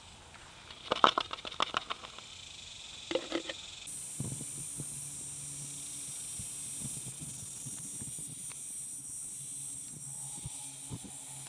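Engine oil gurgling and splashing as it is poured from a plastic measuring cup into a funnel, in two short bursts. Then a steady low hum with a few faint clicks.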